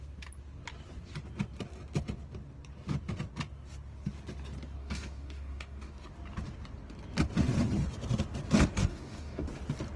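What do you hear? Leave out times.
Packing tape on a cardboard box being slit with a utility knife: scattered small clicks and scrapes of blade, tape and cardboard.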